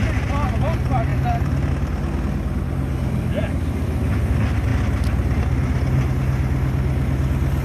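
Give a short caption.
Foden steam wagon on the move, heard from on board.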